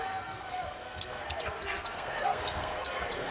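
A basketball being dribbled on a hardwood court, with sneakers squeaking and players' voices calling out on the floor.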